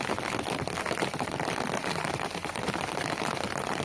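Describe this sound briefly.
Steady rain, a dense patter of raindrops.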